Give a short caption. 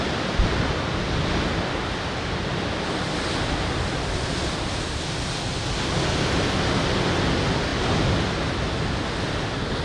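Churning water in a large artificial wave flume, driven by a piston waveboard.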